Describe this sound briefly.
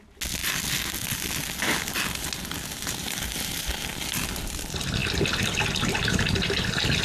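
Wood fire in a metal fire drum crackling loudly, with pieces of wild boar meat sizzling on a wire grill over it and sharp pops from the burning wood.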